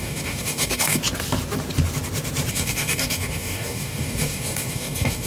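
Bone folder rubbed back and forth over patterned paper, burnishing it down onto glued cardstock so it adheres. It makes a run of quick scratchy strokes, with a couple of sharper scrapes about a half and one and a half seconds in.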